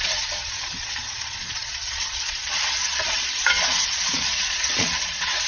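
Diced leek, celery and carrots sizzling in hot fat with onions and tomato paste in a Dutch oven as they are stirred in, with a couple of knocks of the spoon against the pot about three and a half and four and a half seconds in.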